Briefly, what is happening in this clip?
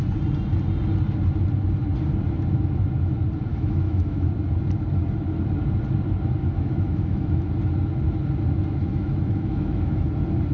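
Boeing 777-300ER heard from inside the cabin on the landing rollout: a steady, heavy rumble of the wheels on the runway mixed with the GE90 engines, with faint whines slowly falling in pitch as the aircraft slows.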